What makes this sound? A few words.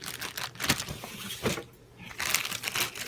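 handling noise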